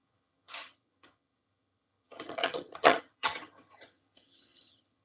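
Handling noises: a few short knocks and rustles, the loudest cluster about two and a half seconds in. They come as small embroidery scissors are picked up.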